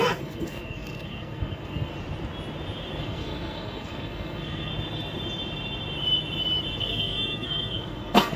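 A steady background hum, then a few sharp clicks near the end as a hand handles the opened printer's plastic parts.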